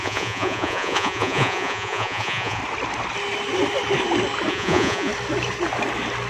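River water splashing and running, with many small irregular spatters over a steady rushing noise and a faint low hum.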